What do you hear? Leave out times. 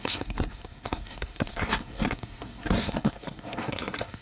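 Irregular clicks, taps and rustling from a hand handling paper and a marker pen close to the microphone.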